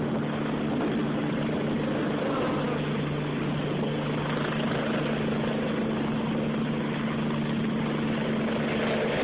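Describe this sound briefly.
Twin-turbine rescue helicopter running loud and steady, turbines and rotor together.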